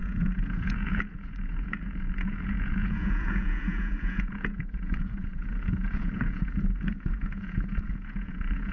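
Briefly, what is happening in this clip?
Mountain bike rolling fast down a leaf-covered dirt trail, heard from a handlebar-mounted camera: constant wind rumble on the microphone and rattle of the bike, with many small knocks as the tyres hit bumps.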